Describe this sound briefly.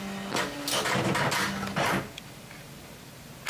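Tandy electric typewriter/word processor's startup noise as it powers on.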